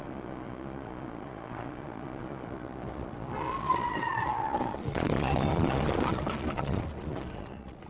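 A car braking hard: its tyres squeal with a slightly falling pitch for about a second and a half, then a louder, rough rush of skidding noise that fades out over a couple of seconds, over steady road and engine noise. A short sharp click near the end.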